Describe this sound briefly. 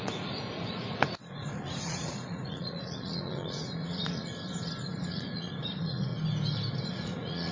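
Bird and insect ambience.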